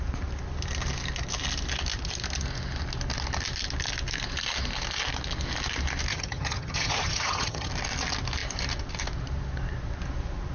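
Wrapper of a Tim Hortons Upper Deck hockey card pack crinkling and tearing as it is opened by hand, a run of crackly rustles that stops about eight and a half seconds in.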